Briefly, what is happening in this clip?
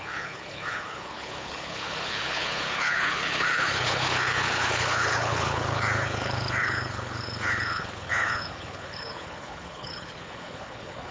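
Crows cawing from the treetops.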